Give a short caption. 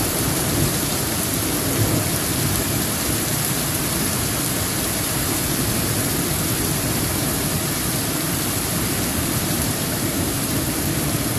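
Heavy rain pouring down steadily during a thunderstorm, an even, dense hiss that holds the same level throughout.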